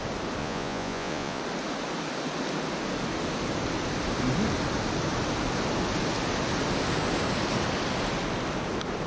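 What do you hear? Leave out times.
Ocean surf washing over the shallows in a steady wash.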